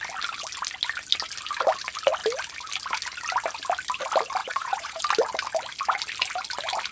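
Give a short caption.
Water running from a bath tap in a steady stream, splashing irregularly into the tub and over a portable speaker held under it.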